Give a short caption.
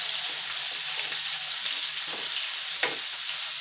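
Chicken pieces sizzling steadily in hot oil in a nonstick frying pan while being browned, with a spatula stirring and now and then knocking against the pan.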